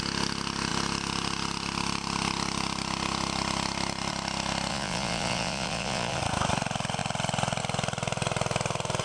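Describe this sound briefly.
Small engine of a 1949 Bready walk-behind tractor running steadily under load while it pulls a disc harrow.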